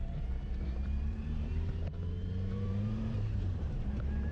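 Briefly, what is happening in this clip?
Turbocharged Toyota AE86 four-cylinder engine pulling hard through the gears, heard from inside the cabin.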